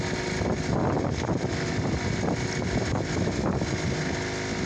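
An engine aboard a fishing boat running steadily with an even drone, over some irregular knocks and rustling.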